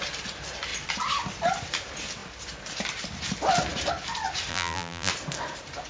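Puppies whimpering and yipping in short, high little calls while they play, with scattered clicks and taps around them.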